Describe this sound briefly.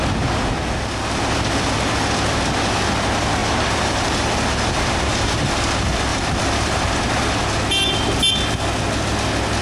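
Heavy diesel machinery running steadily: a tipper truck's engine and an asphalt paver droning together as the truck unloads hot asphalt into the paver's hopper.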